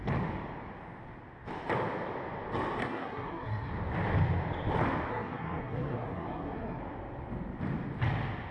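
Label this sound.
squash ball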